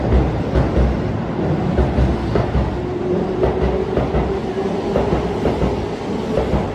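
Keihan 8000 series electric train departing, its cars running past at close range with wheels clacking over rail joints and a low rumble; a steady hum joins in about halfway through.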